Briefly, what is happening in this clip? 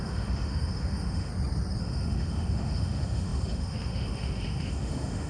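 Dawn insect chorus: a steady, high-pitched, continuous drone over a low background rumble.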